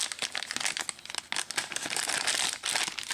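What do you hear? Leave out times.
Plastic and foil toy packaging crinkling in the hands, a dense crackle of small rustles.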